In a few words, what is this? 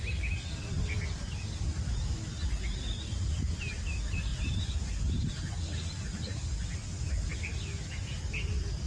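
bird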